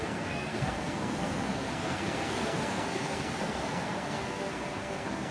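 Ocean surf: small waves breaking and washing up the beach in a steady rush.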